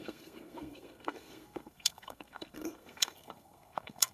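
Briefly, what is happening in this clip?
A person eating close to the microphone: irregular chewing and crunching mouth sounds with many small wet clicks.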